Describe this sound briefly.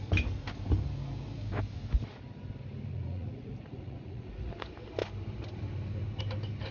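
Metal alternator parts and hand tools knocking and clinking against each other and the steel workbench as the alternator is put back together.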